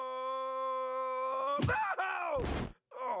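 A man's voice holds one long, steady cry for about two seconds. The cry then bends down and falls away. About two and a half seconds in comes a short burst of noise, a puff or thud.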